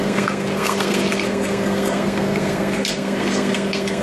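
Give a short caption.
Close-up eating sounds: biting into and chewing crunchy fried chicken.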